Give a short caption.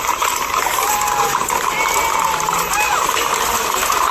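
Hooves of a big herd of loose horses clip-clopping at a walk on a paved street, a rapid jumble of many hoofbeats, with crowd voices.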